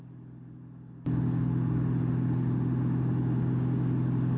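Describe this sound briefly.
Gamebird GB1 aerobatic plane's six-cylinder Lycoming piston engine and propeller droning steadily, heard inside the cockpit.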